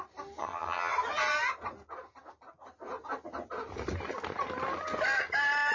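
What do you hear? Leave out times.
Chickens clucking and squawking in short, pitch-bending calls.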